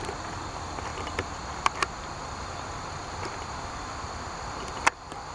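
Steady meadow background with faint high insect trilling, broken by a few sharp clicks: a pair about one and a half seconds in and a louder one near the end.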